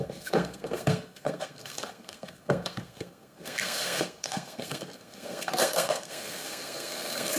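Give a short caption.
Unboxing a shrink-wrapped cardboard kit box: the box is handled and knocked on the desk, and its plastic wrap is torn off and crinkled before the box flaps are opened.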